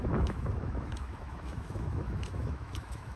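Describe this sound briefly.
Wind buffeting the microphone in uneven gusts, with scattered light clicks throughout.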